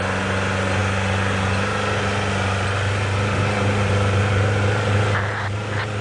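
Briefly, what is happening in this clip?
Off-road 4x4's engine running close by at fairly steady revs.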